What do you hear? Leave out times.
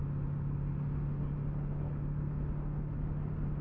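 Yamaha MT-03 motorcycle engine running at a steady cruising speed, one constant drone that holds the same pitch throughout, under a haze of wind and road noise at the rider's camera.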